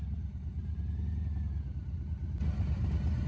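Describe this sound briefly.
Harley-Davidson V-twin cruiser engines running, with throttle blips that rise and fall in pitch.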